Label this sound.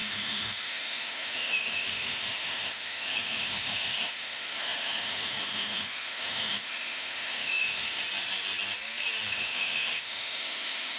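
angle grinder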